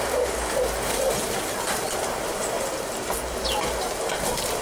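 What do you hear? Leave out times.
Small birds at a sunflower-seed feeder, tits, giving brief high calls, with scattered short sharp taps.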